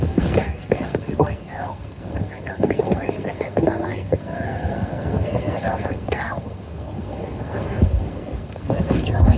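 A person whispering quietly, mixed with scattered faint clicks and knocks.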